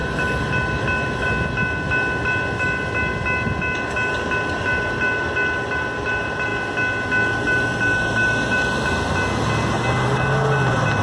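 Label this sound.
railroad crossing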